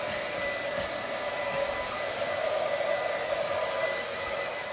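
Electric blow dryer running steadily on a puppy's fur: an even rush of air with a thin steady whine, easing off slightly near the end.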